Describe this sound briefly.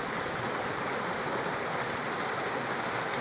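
Man-made rock waterfall: water pouring over a short drop and splashing into a pool below, a steady, unchanging rush of falling water.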